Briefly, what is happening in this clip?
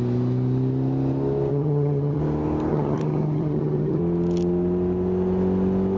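Turbocharged four-cylinder engine of a Lancer-based Evo X 2WD with a TD05 turbo, heard from inside the cabin making a long pull in one gear for an ECU road-tune log.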